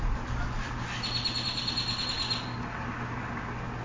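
A bird sings one rapid trill of high, evenly repeated notes lasting about a second and a half, starting about a second in, over a steady low hum.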